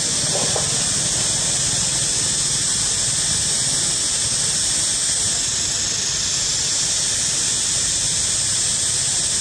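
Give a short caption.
Steady high-pitched drone of insects buzzing in the trees.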